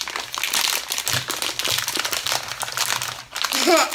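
Plastic snack bag crinkling and crackling as it is pulled and worked open by hand, a dense run of crackles that lets up briefly near the end.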